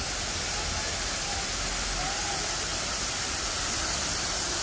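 Ornamental waterfall: water spilling down a rock wall into a pool, a steady splashing rush. Faint voices can be heard under it.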